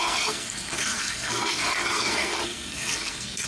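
Ackee and saltfish with sautéed peppers and onions being stirred in a hot frying pan: the food sizzles and scrapes against the pan in repeated strokes, about one a second.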